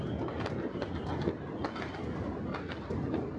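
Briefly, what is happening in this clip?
Many fireworks and firecrackers going off at a distance over a city. A constant rumble of overlapping booms runs under sharper cracks and pops scattered throughout.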